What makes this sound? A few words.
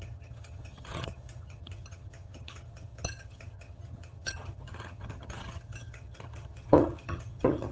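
tongs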